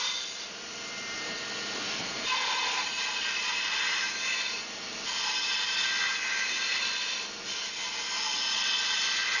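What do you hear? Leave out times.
Vertical milling machine running.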